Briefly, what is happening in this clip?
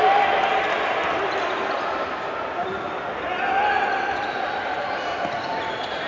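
Live basketball in an indoor gym: a basketball bouncing on the hardwood court, with shouting voices of players and spectators echoing in the hall throughout.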